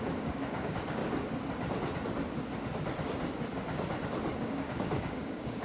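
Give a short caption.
Keihan electric express train passing through the station at speed without stopping.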